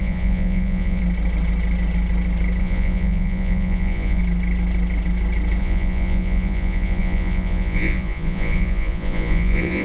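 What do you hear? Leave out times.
Volkswagen Beetle's air-cooled flat-four idling steadily through a custom exhaust with a Flowmaster 40 Series muffler, heard close to the chrome tip.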